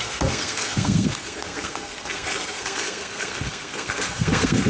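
Wheeled trolleys rattling and clattering as they are pushed along, with a sharp knock about half a second in and heavier rumbling clatter twice.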